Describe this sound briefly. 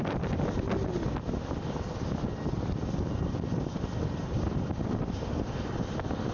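Helicopter running on the ground with its rotor turning, a steady loud noise.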